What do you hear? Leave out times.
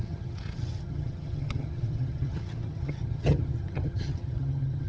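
Car engine idling steadily, heard from inside the cabin, with no revving. Occasional short knocks and taps from the pedal and shoe come through.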